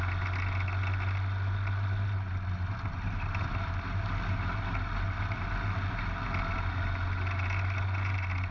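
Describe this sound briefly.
Waller-built Briggs & Stratton LO206 single-cylinder four-stroke kart engine running hard through race laps.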